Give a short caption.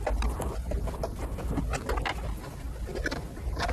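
Hand screwdriver work on a car's centre-console trim frame: irregular clicks, small scrapes and rattles of screws and plastic parts over a low steady hum.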